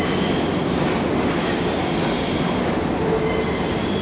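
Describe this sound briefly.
New York City subway train running into a station along the platform: a loud, steady rumble of steel wheels on rail.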